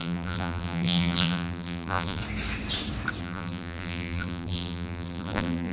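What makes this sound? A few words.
chirping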